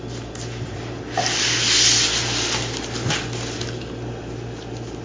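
Rustling scrape of parchment paper on a sheet pan about one and a half seconds in, lasting about a second and a half, as a trimmed strip of puff pastry is laid on it; a faint low hum underneath.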